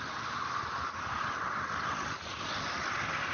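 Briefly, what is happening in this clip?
Steady rushing noise of wind and road while riding a road bike at speed, with a low rumble underneath.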